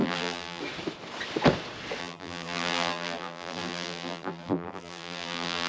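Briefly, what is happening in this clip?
Eskimo Outbreak 450i pop-up hub ice shelter being pulled open: the nylon walls rustle in three swells, with several sharp snaps or knocks as the hubs and frame pop into place.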